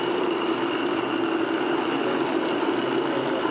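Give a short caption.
Small battery-powered motors on several rubbish-built robots (drinks cans, jar lids, a plastic bottle, a cardboard box) running together, a steady whir with a low and a high tone over a rattling noise.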